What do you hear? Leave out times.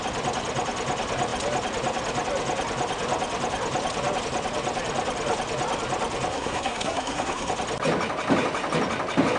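A vertical three-cylinder stationary engine running steadily.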